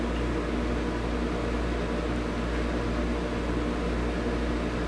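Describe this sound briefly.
Steady low hum with a hiss, unchanging throughout, like a fan or household appliance running.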